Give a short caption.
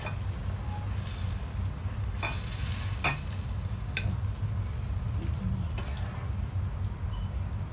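A wooden spatula scrapes and scoops stir-fried broccoli and beef out of a hot frying pan, with light sizzling and scattered knocks and scrapes against the pan. A steady low hum runs underneath.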